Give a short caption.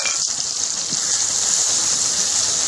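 Pounded onion, garlic, ginger and green chillies frying in hot mustard oil in a kadhai, a steady sizzling hiss as the paste browns.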